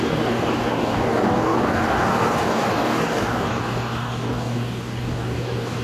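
HydroMassage water-jet bed running: the pump hums steadily under the rushing noise of the jets spraying against the underside of the bed's mat, a little quieter from about four seconds in.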